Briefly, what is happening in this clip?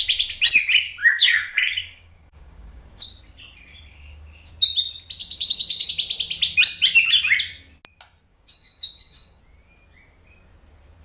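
White-rumped shama (murai batu) singing vigorously: a string of loud, varied whistled phrases and fast trills, broken by short pauses.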